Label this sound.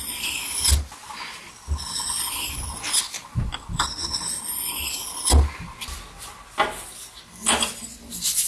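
blade quenching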